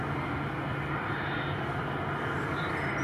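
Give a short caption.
Steady mechanical hum with a faint steady whine from an Airbus A320-214 airliner and its pushback tug idling on the apron.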